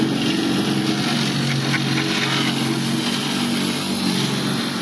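A boat's engine running steadily, a low, even hum with a constant hiss over it.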